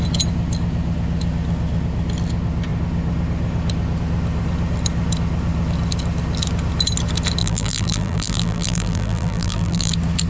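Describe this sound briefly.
Vehicle engine idling steadily, with light metallic clinks and jingles as the steel anti-rattle U-bolt clamp, its plate, nut and locking lever are handled and fitted at the hitch receiver.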